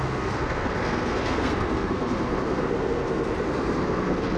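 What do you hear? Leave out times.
Cat D5K bulldozer's diesel engine running steadily under load while pushing dirt and rock.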